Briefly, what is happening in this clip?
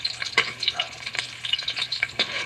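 Sliced garlic and onion sizzling in hot oil in a wok, with a metal spatula clinking and scraping against the pan at irregular intervals as they are stirred.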